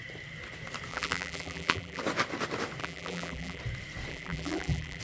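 Plastic snack packet crinkling as it is picked up and handled, with sharp crackles between about one and three seconds in. A steady high-pitched tone runs underneath.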